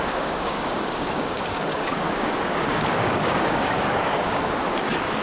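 Steady rushing noise of wind and open sea, with a few faint clicks, the sharpest near the end.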